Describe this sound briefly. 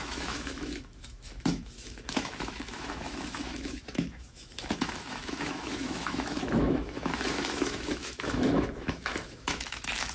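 Bare hands crushing and crumbling reformed teal gym chalk blocks in a bowl of loose chalk powder: dry, irregular crunching and squeezing of the powder, broken by sharp cracks as pieces of block snap apart.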